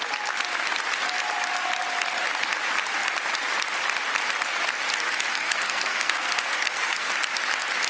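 A large audience applauding steadily: dense, continuous clapping from many hands, with the odd voice calling out over it.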